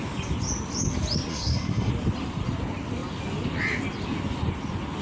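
Birds calling: a quick series of four short, high, falling chirps about a second in, then a single lower call near the end, over a steady low rumble.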